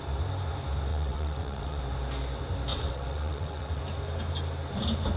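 Steady low mechanical hum of workshop machinery, with a couple of light clicks from transmission parts being handled, one about two and a half seconds in and one at the end.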